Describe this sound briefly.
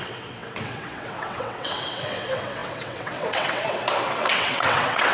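Table tennis balls clicking off tables and bats at many tables at once in a large, echoing sports hall, over a background of voices. Short high-pitched squeaks and pings come and go through the rally noise.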